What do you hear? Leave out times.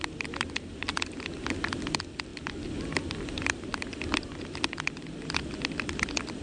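Heavy rain pouring down: a continuous rushing noise under a dense, irregular patter of drops striking close to the microphone.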